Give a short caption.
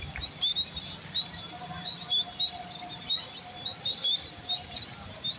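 Outdoor insect chorus.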